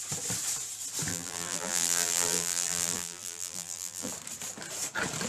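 Plastic packaging bag rustling and crinkling as it is handled close to the microphone, with many small crackles.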